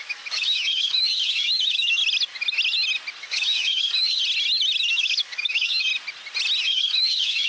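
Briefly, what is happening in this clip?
Flock of teal giving high, rapid chirping whistles without pause.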